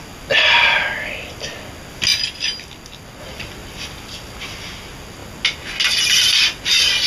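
Light metallic clinks and rattles from a steel pipe propeller shaft with a melted-on plastic gear being handled and turned in the hands. There is a brief pair of clicks about two seconds in and a cluster of clinks near the end. A short breathy rushing sound comes about half a second in.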